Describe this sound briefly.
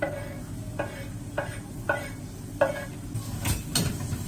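Chopped onion sizzling in hot oil in a steel frying pan.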